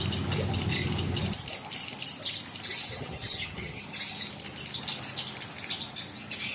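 Small birds chirping and calling again and again in short high bursts. A low steady hum underneath cuts off about one and a half seconds in.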